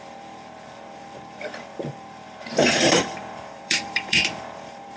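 Rolling pin working stiff, lumpy pastry dough on a counter: a short rolling noise about three seconds in, then two sharp knocks, over a faint steady hum.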